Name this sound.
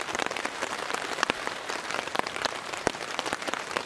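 rain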